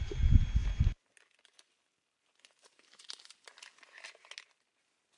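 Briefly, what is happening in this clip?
Rustling and knocking of things being handled, over a low rumble.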